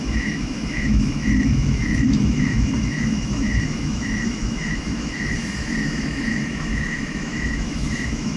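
A cricket chirping steadily, with short even chirps at about two a second, over a low rumble.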